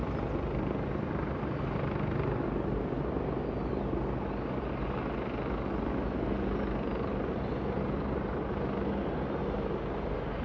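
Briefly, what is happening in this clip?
Airbus H175 twin-turbine helicopter in flight, its rotor beat and engine drone running steadily.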